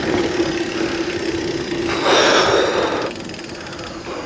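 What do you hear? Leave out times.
Bicycle ridden over dirt jumps: tyres rolling on packed dirt with wind on the microphone, and sharp clanks and chain slaps over the bumps and landings. A steady rear-hub freewheel buzz comes and goes as the rider coasts.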